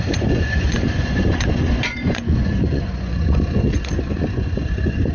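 Farrier's hammer tapping horseshoe nails into a mule's hoof: a series of sharp metallic taps about every half second, some ringing briefly, with a pause in the middle. A low rumble runs underneath.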